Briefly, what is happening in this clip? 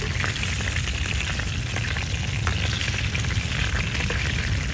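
Pieces of fish frying in hot oil in a small pan over campfire embers: a steady sizzle, with a few light clicks of a fork against the pan.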